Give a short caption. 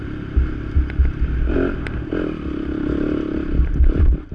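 Yamaha YZ250FX's single-cylinder four-stroke engine rising and falling with the throttle as the dirt bike is ridden over a dirt trail. Wind buffets the microphone, and sharp knocks come through as the bike clatters over bumps.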